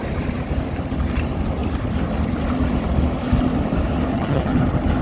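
Yamaha jet ski's engine running steadily under way, with the hiss and splash of its spray and wake. Wind buffets the microphone, and the engine grows slightly louder toward the end as the craft comes closer.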